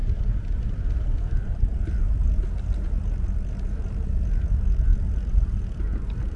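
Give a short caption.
Steady low rumble of wind buffeting the microphone of a camera riding on a moving bicycle, mixed with the bicycle's tyres rolling on a paved path and a few faint ticks.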